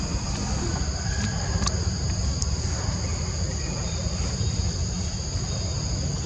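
Steady high-pitched drone of forest insects, two even tones held without a break, over a low steady rumble, with a sharp click about one and a half seconds in.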